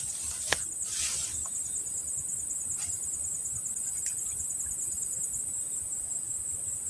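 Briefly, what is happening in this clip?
Insect chorus: a steady, high-pitched buzzing with a fast pulse.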